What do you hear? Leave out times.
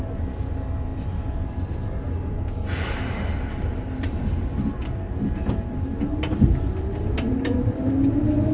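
Seibu 2000 series electric train heard from on board, pulling away.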